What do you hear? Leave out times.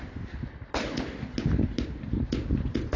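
Fireworks firing shot after shot.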